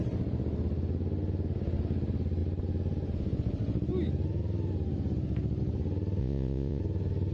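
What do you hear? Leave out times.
Carbureted Kawasaki Ninja 250 parallel-twin engine running steadily as the motorcycle is ridden at a low, even pace, heard from the rider's seat.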